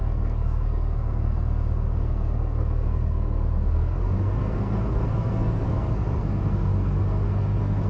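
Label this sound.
aircraft engine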